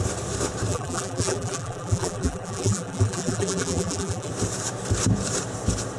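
Paper towel dampened with denatured alcohol rubbing over the tops of a battery pack's cells and soldered bars, scrubbing off flux residue. Light scuffing with scattered small knocks as the pack shifts under the hands; the loudest knock comes about five seconds in.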